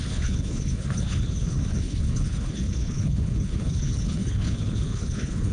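Outdoor ambience: a steady low rumbling noise, with faint high-pitched chirps repeating evenly about two and a half times a second that stop about two-thirds of the way through.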